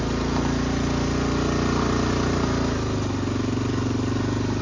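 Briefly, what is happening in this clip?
Honda Foreman ATV's single-cylinder four-stroke engine running steadily as it is ridden, its pitch rising and falling a little with the throttle.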